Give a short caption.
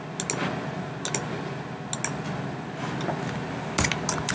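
Typing on a computer keyboard.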